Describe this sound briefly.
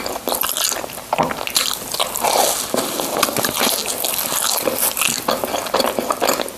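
Close-miked eating of Krispy Kreme doughnuts: bites and steady chewing with many sharp, wet mouth clicks, going on throughout.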